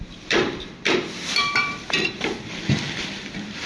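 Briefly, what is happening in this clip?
Hand tools knocking and clinking on marble tiles and mortar, several sharp knocks with one short metallic ring.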